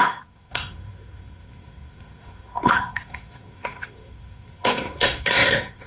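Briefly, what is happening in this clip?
Small plastic containers of foam beads being handled: a few sharp plastic clicks and clatters.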